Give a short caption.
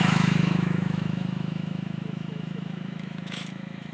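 A motorcycle passing along the road.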